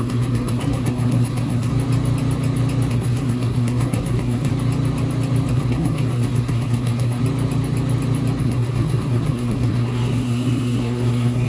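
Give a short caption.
Epilog Fusion M2 40 laser cutter raster-engraving wood: the laser head carriage sweeps rapidly back and forth with a fast, even ticking over a steady machine hum.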